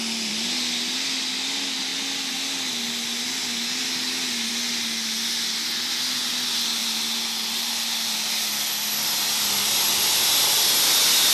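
Light pro stock pulling tractor's turbocharged diesel running flat out under load, with a high turbo whistle over the engine note. Near the end the throttle is cut suddenly and the whistle winds down.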